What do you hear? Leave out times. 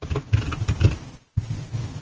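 Fast typing on a computer keyboard as a password is entered, in three quick runs of key clicks with short pauses between them.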